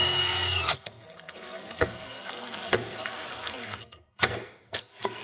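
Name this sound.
drill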